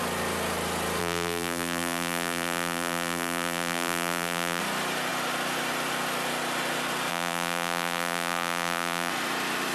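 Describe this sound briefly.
The 13 hp engine of a Yamakoyo SH7000DXE generator runs on natural gas under heavy load from two hair dryers on full.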